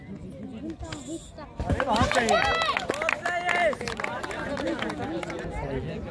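Several voices talking and calling out at once, loudest between about two and four seconds in, with a few sharp knocks among them.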